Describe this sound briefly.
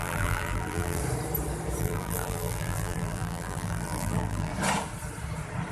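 Mixed road traffic passing close by: motorcycles, cars and trucks, with a steady engine and tyre rumble that swells and fades as vehicles go past.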